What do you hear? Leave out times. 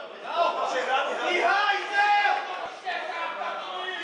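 Several men shouting and talking over one another, the calls of players and spectators at a football match.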